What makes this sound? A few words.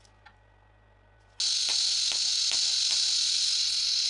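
welding arc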